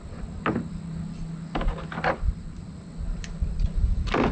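Scattered light metallic clicks and knocks of ground-wire ring lugs and hand tools being handled in a car's engine bay, with a louder clatter near the end.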